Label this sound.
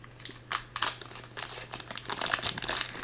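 card pack wrapper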